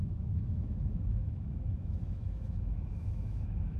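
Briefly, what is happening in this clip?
Car's engine and road noise heard from inside the cabin: a steady low rumble.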